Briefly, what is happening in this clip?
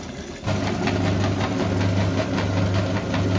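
Metal meat grinder running, grinding a water balloon full of Orbeez.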